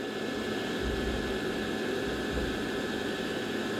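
Steady background hiss with a faint high hum, no distinct event.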